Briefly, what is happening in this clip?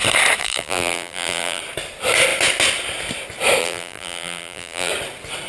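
Footsteps of a player running over leaf litter and twigs on a forest floor.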